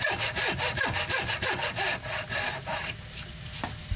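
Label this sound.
hand saw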